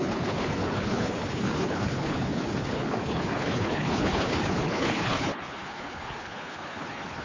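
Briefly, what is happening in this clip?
Typhoon wind buffeting the microphone amid heavy rain, a loud, rough, steady rush.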